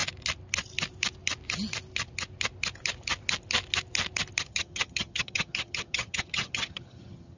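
Fire-starter rod (ferro rod) scraped rapidly with a striker, about five or six strokes a second, throwing sparks onto a tinder bundle. The strokes stop about six and a half seconds in.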